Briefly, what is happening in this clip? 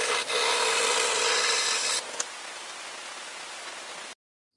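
Benchtop electric scroll saw running, its blade cutting through a paper-patterned plywood sheet.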